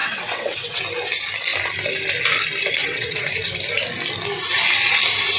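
Fish frying in oil on a flat iron tawa, a steady sizzling hiss. It swells louder near the end as another coated piece goes onto the hot griddle.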